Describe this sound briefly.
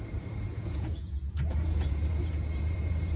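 RV slide-out motor running as the slide room retracts.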